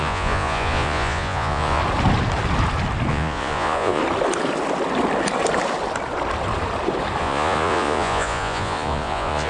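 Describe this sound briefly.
Rushing river water, with wind buffeting the microphone.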